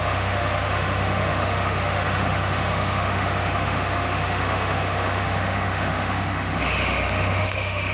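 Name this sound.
tractor engine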